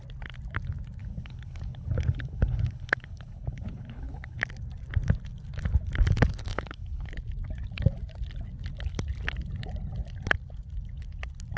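Underwater sound picked up by a camera held in shallow reef water: a low rumbling wash of moving water with many scattered sharp clicks and crackles. There is a louder gurgling swell about five and a half to six and a half seconds in.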